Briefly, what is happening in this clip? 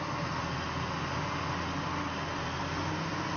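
Cummins 5.9-litre six-cylinder diesel engine of a Champion 710A motor grader running steadily, its engine speed rising and falling a few times.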